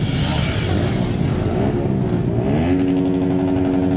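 Motorcycle engines revving: a noisy rush in the first second, then one engine's pitch climbs about two and a half seconds in and is held at a steady high rev.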